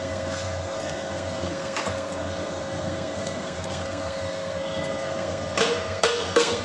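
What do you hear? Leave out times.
Motor-driven wooden ghani oil press running with a steady hum as its pestle turns and crushes oilseed in the mortar.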